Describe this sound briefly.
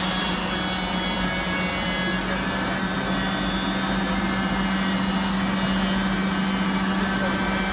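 Vector Revolution 180 CNC contour edgebanding machine running: a steady rushing noise like suction or blowing, with a high, constant whine and a low hum under it.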